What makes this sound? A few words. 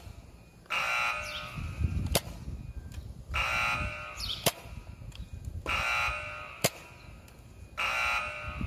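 toy dart blaster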